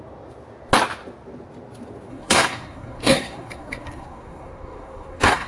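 Four sharp fireworks bangs, irregularly spaced over several seconds, each with a short fading echo.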